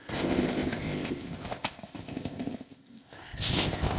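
Domestic fancy pigeons cooing: low, repeated coos that bend up and down in pitch. A single sharp click comes about two seconds in.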